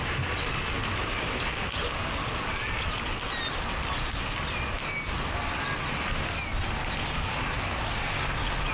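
Birds chirping with short, high calls scattered throughout, over a low rumble of wind and road noise from riding a bicycle. A single sharp click near the end.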